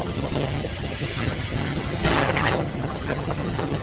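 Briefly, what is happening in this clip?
Strong storm wind buffeting the microphone in a steady low rumble.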